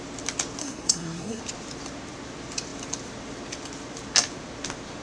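Tarot cards being shuffled and handled close to a microphone: a scatter of light snaps and clicks, the sharpest about half a second in and about three and a half seconds in, over a steady low hum.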